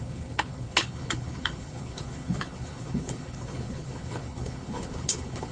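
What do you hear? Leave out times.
A 4 mm hex key working screws out of the metal base of an Olympus BH2 microscope: scattered small clicks and taps, a dozen or so at uneven intervals, over a steady low hum.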